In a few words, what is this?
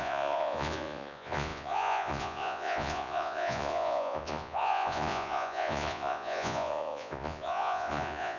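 haka chant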